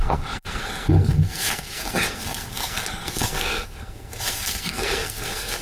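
Split firewood pieces knocking together as they are pulled from a woodpile, with dry leaves rustling underfoot and one dull thump about half a second in.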